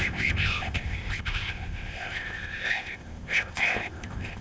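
Baitcasting reel being cranked steadily as the angler reels in a hooked largemouth bass, a whirring with short pauses in the last second or so.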